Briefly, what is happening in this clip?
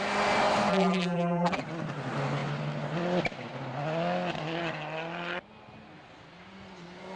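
Three World Rally Cars (a Subaru Impreza WRC, a Peugeot 206 WRC and a Ford Focus WRC) passing one after another at speed on a snowy gravel stage. Their turbocharged four-cylinder engines run hard, the pitch stepping down again and again at each gear change, with tyre and spray hiss.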